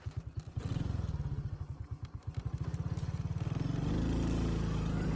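Small motorbike engine starting up and running with a fast pulsing beat, then rising in pitch about four seconds in as the bike pulls away.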